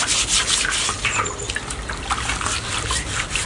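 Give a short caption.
Hands scrubbing a pig's leg in a steel basin of water: repeated rubbing strokes against the skin, with water trickling and sloshing in the basin.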